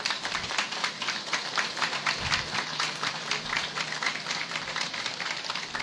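Audience applauding, with many separate hand claps at an even level throughout.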